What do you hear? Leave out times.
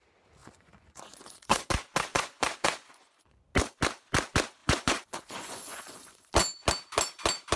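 Strings of rapid pistol shots fired in quick bursts, with steel plate targets ringing from hits.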